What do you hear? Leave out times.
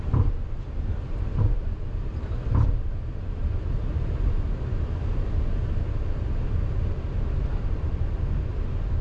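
Steady low rumble in a Boeing 737-800 cockpit while taxiing, its CFM56-7B engines at idle.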